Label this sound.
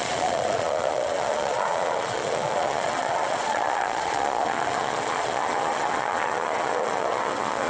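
aircraft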